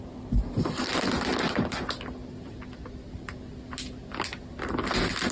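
Clear plastic bread bag crinkling and rustling as it is handled, with scattered small clicks and a louder crinkle a little before the end.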